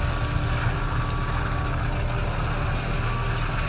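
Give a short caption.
Heavy diesel truck engines running steadily at a concrete pump during a pour.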